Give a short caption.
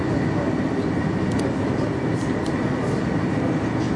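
Steady running noise of an intercity train travelling at speed, heard from inside the driving cab, with a steady whine running through it and occasional faint clicks.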